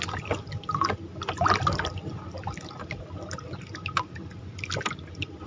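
Water lapping and dripping against the hull of a small outrigger canoe, with scattered light clicks and knocks and a slightly louder slosh about one and a half seconds in.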